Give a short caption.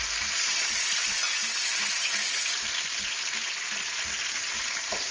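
Marinated chicken pieces frying on a high heat in hot oil in a wok: a steady, loud sizzle. A fork turns and lifts the pieces.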